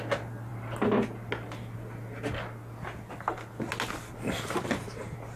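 Irregular knocks and rattles of a cutting board with a motherboard zip-tied to it being handled and set into a wire shelving rack, the loudest knocks about a quarter second and just over half a second in.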